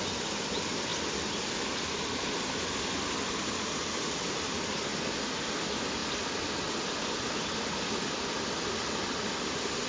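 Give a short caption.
Buderim Falls waterfall pouring, a steady, even rush of falling water.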